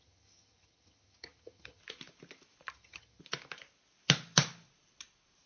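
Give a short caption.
Plastic squeeze bottles of pancake batter being handled and set down on the table.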